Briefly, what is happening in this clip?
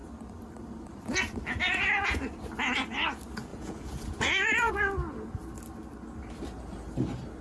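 Tabby cat giving three angry, wavering cries, the last the longest and loudest, warning off another cat that is pestering it. Scattered light clicks and knocks follow.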